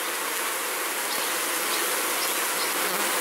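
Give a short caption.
Many honeybees buzzing as they fly in and out of a hive entrance.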